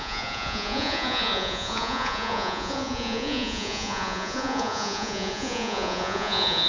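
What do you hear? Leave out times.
Crowd chatter from many voices in a large echoing gym.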